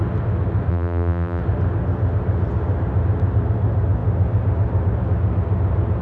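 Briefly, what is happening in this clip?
Steady low drone of a large ro-ro cargo ship's engines carrying across the water.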